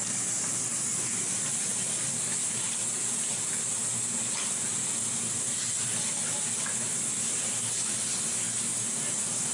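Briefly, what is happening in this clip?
Pop-up lawn sprinkler head spraying with a steady hiss, with scattered short ticks and splashes as a pug snaps at the jet of water.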